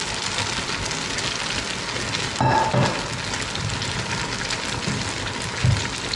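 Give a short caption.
White sauce and chicken sizzling steadily in a hot frying pan on a gas burner while a silicone spatula spreads the sauce.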